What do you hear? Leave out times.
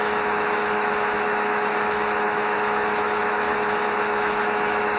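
Steady, loud wind rush over a camera mounted under the wing of a Quad City Challenger II ultralight in flight, with the even drone of its engine and propeller underneath, holding a constant pitch.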